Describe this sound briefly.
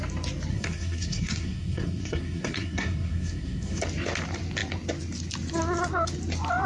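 A hen pecking at dry kibble in a metal pan, her beak striking in sharp, irregular clicks.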